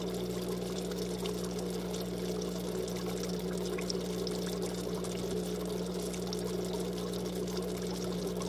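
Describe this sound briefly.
Aquarium filter running: a steady trickle of falling water over a constant low hum.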